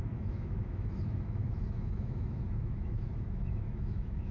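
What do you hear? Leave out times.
Steady road and engine rumble inside a moving car's cabin.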